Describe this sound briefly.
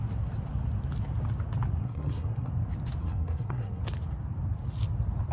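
Lacrosse balls being passed and caught between several players' sticks: scattered, irregular clicks and knocks of ball on stick heads over a steady low rumble.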